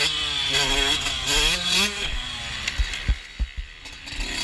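Motocross bike engine revving up and down under throttle, then falling quiet as the throttle is closed for about two seconds, with a few sharp thumps in that gap. Near the end the engine picks back up with a rising rev.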